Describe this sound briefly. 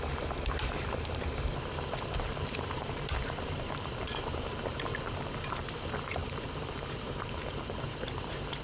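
Hot pot broth bubbling steadily in its pot, with a few light clicks and knocks.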